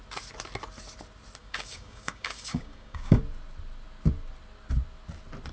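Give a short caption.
A deck of tarot cards being shuffled by hand, with a quick run of card flicks and rustles.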